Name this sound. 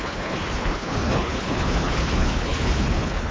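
ocean waves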